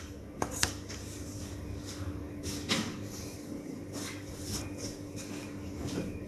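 A plastic ruler being set down and shifted on paper, with a few light taps, the loudest two close together about half a second in and another about two and a half seconds in, and soft pencil strokes along the ruler's edge. A faint steady hum sits underneath.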